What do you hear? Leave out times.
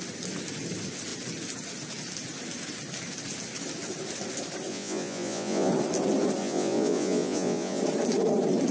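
Steady rain with rolling thunder.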